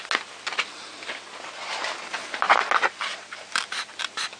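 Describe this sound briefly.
Scissors snipping through a thin clear plastic canopy in a long series of short, crisp cuts.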